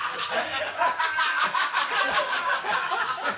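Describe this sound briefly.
A small group of people laughing hard together, several voices overlapping in giggles and chuckles.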